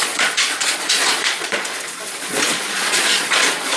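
Latex modelling balloons rubbing and squeaking against each other as they are squeezed and pushed into place in a twisted-balloon sculpture: a run of short, irregular squeaks and rubbing noises.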